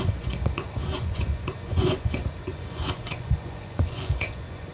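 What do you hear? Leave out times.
A hand carving gouge slicing and paring into a wooden carving in short strokes: irregular crisp cuts and scrapes, mixed with low knocks.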